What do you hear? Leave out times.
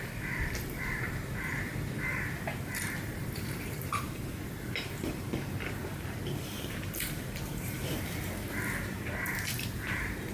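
Fingers mixing rice and curry on a steel plate, with small sharp clicks and scrapes, and eating sounds. In the background a bird calls in short runs of repeated notes, several times.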